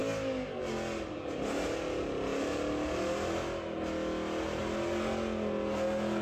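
Ford Mustang doing a burnout: the engine is revved up and down at first, then held at steady high revs while the rear tyres spin and smoke, with a hiss of tyre noise under the engine.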